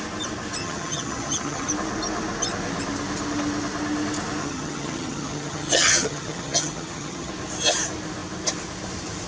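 Fuso self-loader truck's diesel engine running under way, heard inside the cab, its note rising a little and then falling away about halfway through. A few sharp knocks come in the second half.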